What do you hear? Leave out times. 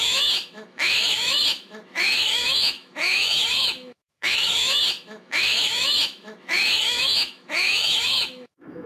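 A run of different animal calls.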